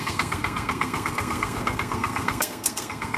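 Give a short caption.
Diesel engine of a four-wheel boom lift running steadily with an even chugging rhythm while the boom raises the work platform.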